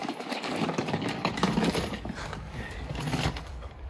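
Footsteps on stone paving: irregular steps as a person walks up to a door.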